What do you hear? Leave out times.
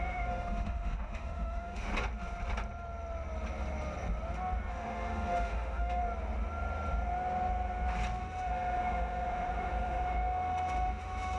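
AFE SS Series disc mulcher on a CAT 299D compact track loader running and chewing through brush and saplings: a deep diesel rumble under a steady high whine that sags and recovers a few times, with scattered sharp cracks and crunching of wood.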